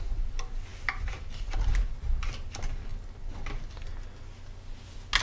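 Quick-grip bar clamp being tightened, its trigger clicking in irregular strokes as it pushes a slotted PVC tube down to compress a valve spring. A louder short noise comes near the end.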